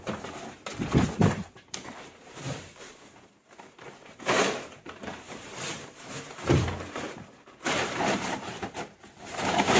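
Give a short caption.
Dry wood shavings rustling and crunching in irregular bursts as they are gathered and stuffed into a carrier bag.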